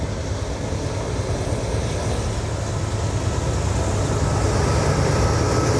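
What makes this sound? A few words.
freight train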